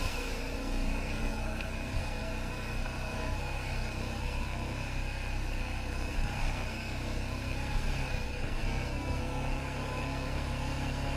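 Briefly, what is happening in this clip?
ATV engine running steadily as the quad is driven over a dirt trail.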